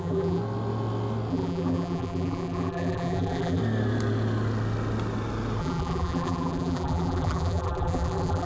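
Steady low hum of an engine running at idle, with two faint clicks partway through.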